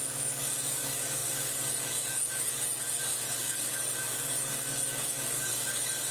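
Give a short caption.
Big Dog 7x14 mini lathe and a tool-post grinder built from a flexible-shaft carving grinder, both running: a steady motor drone with a constant high whine.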